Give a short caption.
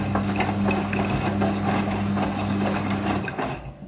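Midea front-loading washing machine rinsing.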